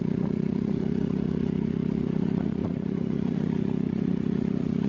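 Motorcycle engine running at a steady speed while riding over a rough, rocky dirt track, with light clatter from the bike on the stones.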